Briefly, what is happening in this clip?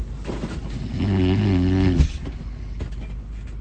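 A man snoring in his sleep.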